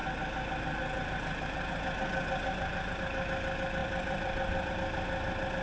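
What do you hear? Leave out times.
Forklift engine idling steadily while it holds a suspended load, with a constant hum and a few steady held tones.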